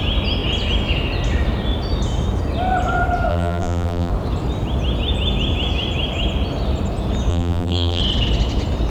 source of the river Wuhle, and also a start of a project about this river, which flows 15km through Berlin until it runs into the river Spree.
(SD702, AT BP4025)
Ahrensfelde, Germany, 28 March 2015, 15:10